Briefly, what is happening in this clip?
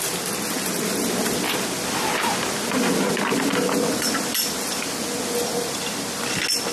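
Irregular light clinks and clicks of metal cookware and utensils being handled, some ringing briefly.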